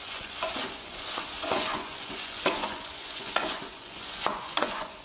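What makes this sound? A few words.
frying pan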